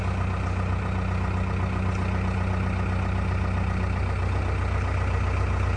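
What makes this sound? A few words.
backhoe engine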